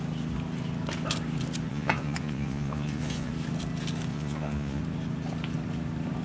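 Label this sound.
water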